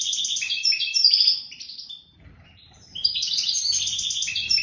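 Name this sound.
songbird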